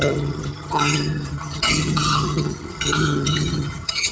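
Metal fork and spoon clinking and scraping against a glass plate of vegetables, with several short sharp clinks spread through.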